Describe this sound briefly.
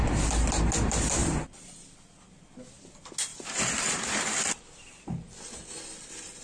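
Snap-off utility knife at work on cardboard: several runs of rapid clicks.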